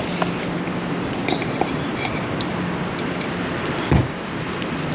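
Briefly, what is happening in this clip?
Handling noise from gloved hands working a rubber CV boot onto a greased CV joint housing: light rubbing and a few small clicks.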